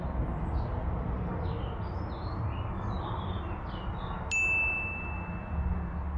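A single bright chime sounds about two-thirds of the way in and rings on one steady high tone, fading over about two seconds. Before it, faint bird chirps sound over a low steady background hum.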